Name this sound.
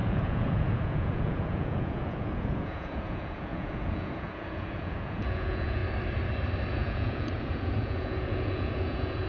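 jet engine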